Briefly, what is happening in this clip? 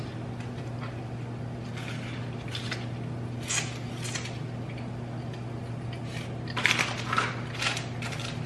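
Close-miked chewing of a sandwich bite, with small wet mouth clicks.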